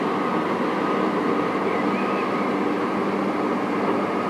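Steady mechanical drone of a passing general cargo ship's engines and machinery, over an even hiss. A few short, sharp clicks begin near the end.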